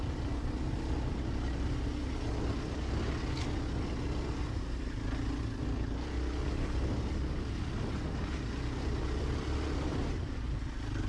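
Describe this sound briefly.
Kawasaki KLX 230's air-cooled single-cylinder four-stroke engine running steadily under way.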